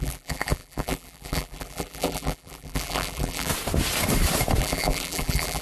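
Cloth tea towel rubbing a drinking glass dry, with irregular soft knocks as the glass is turned in the hands. The rubbing grows busier and louder about halfway through.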